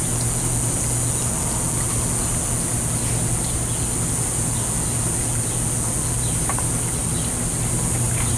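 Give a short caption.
Outdoor background: a steady low hum under a steady high-pitched hiss.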